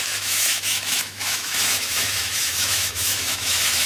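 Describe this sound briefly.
Rubbing and handling noise.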